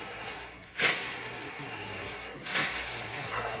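Electric hand dryer running with a loud, steady rush and a low hum, surging sharply about a second in and again near three seconds as the air flow changes.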